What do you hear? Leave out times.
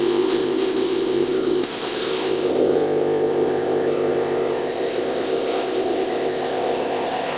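Small motorcycle engine running under way, its pitch climbing as it accelerates and dropping suddenly several times as the throttle is eased or a gear is changed.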